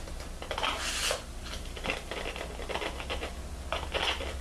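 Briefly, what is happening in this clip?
Soft, scattered clicks and rattles of a dill weed spice container being opened and handled, in a few small clusters, over a faint steady low hum.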